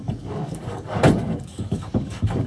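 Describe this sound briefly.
Irregular knocks and thumps in a pickup truck bed under a truck cap as people shift about and a folding camp chair is handled.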